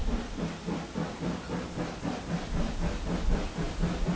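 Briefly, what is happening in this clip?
Industrial tank steam locomotive working past with a train of coal hopper wagons: its exhaust beats in a steady rhythm, growing louder as it approaches, with steam hiss and the wagons rolling and clanking over the rail joints.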